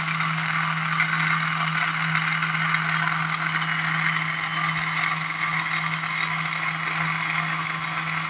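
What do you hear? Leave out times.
Bedini SHK pulse motor/generator running steadily: an even, unchanging low hum with a faint rattly hiss above it.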